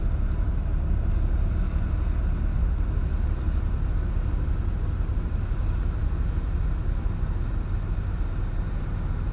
ooij, rhine, stone polder
On a stone polder at the river rhine - which is here called - de wal. The sound of the ships passing by and the water gurgle in between the stones. In the distance the waves on the nearby sand beach on a fresh mild windy day in fall.
international ambiences and topographic field recordings